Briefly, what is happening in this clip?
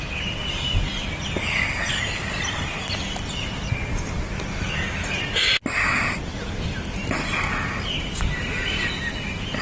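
Outdoor park ambience: a steady low background hum with birds chirping on and off.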